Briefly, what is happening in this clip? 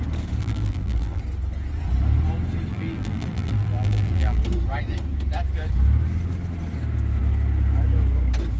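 1943 Willys MB's four-cylinder flathead engine running as it crawls over rock, its low note rising and falling, with people's voices talking over it at intervals.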